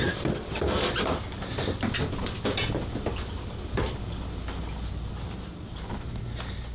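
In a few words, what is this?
footsteps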